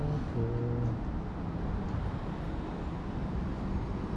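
Traffic passing on a city street: a double-decker bus drives by close at the start, then the steady noise of passing vehicles.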